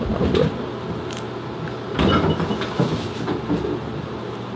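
Kitchen handling noise at the refrigerator: the door and things inside it being moved. A louder clunk comes about two seconds in, among a few lighter knocks.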